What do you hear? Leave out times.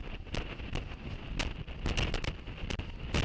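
Steam-hauled train running at speed, heard from an open window just behind the locomotive's tender: a clatter of sharp, irregular beats over a steady high squeal, with wind on the microphone.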